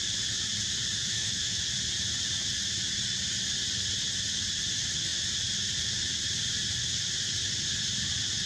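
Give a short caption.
Steady, high-pitched chorus of insects, a continuous shrill drone that never breaks.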